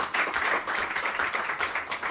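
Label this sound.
audience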